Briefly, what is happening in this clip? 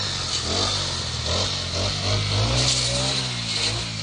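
Petrol brush cutter running while cutting overgrown grass and weeds, its small engine revving up and down over and over, with a steady high whine above it.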